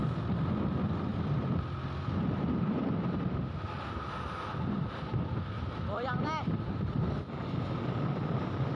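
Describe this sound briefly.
Road noise from moving traffic and a truck engine, with wind buffeting the microphone.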